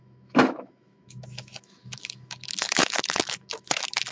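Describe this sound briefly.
A box of 2017 Panini XR football cards and its foil packs being handled and opened: irregular crinkling, rustling and sharp clicks of cardboard, plastic tray and foil wrapper.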